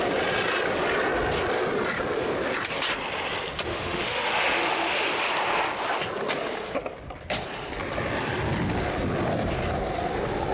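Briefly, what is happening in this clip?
Skateboard wheels rolling on a concrete skatepark surface, a steady rumbling roll with a few sharp knocks of the board along the way.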